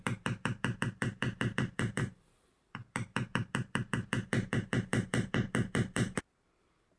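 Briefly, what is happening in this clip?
A mallet rapidly tapping a metal leather stamping tool to press lines into a leather piece.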